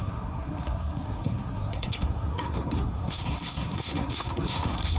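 Socket ratchet wrench clicking as it turns the nuts on a sickle bar mower's cutter bar: a few scattered clicks at first, then quick runs of ratcheting from a little past halfway.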